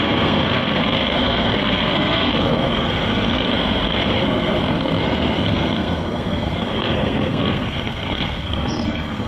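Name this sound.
blowtorch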